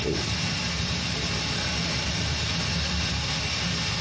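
Water running down a cast-iron drain line: a steady rushing hiss with a low rumble underneath.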